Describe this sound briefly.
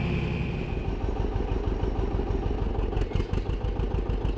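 Tractor engine running steadily under load with a steady high whine over it, while a grinder-mixer is filled by an auger.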